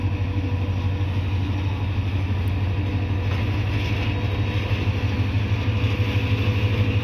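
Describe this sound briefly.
Diesel locomotive hauling a passenger train out of a station, its engine a steady low pulsing drone that grows louder as it comes past.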